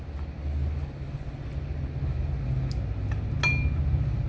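Silicone spatula scraping mayonnaise from a small glass bowl into a larger one, with a few light taps and one ringing clink of glass on glass about three and a half seconds in, over a low steady hum.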